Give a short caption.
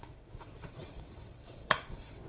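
Metal springform pan ring being turned in the hands while its inside rim is brushed with fat: four sharp clinks and knocks of the pan.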